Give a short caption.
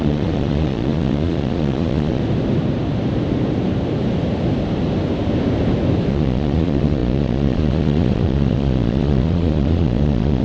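Rough sea surf washing against the shore with wind buffeting the microphone: a steady, heavy rush of noise.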